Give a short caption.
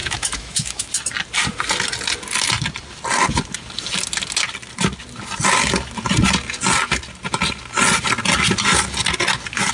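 Scissors cutting through a gritty black patch wrap on a cast iron drain pipe: many irregular snips and crunches, with the rustle and scrape of the wrap being handled.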